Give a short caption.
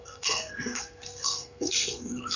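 Fingers mixing and mashing boiled rice with spinach on a plate by hand, giving short, irregular wet squelches and crackles, under a faint steady hum.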